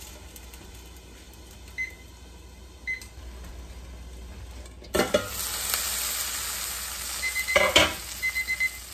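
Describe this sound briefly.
Gyoza sizzling in a nonstick frying pan as the steaming water cooks off and the dumplings crisp in the oil. Now and then there are knocks of a utensil against the pan and a few short beeps.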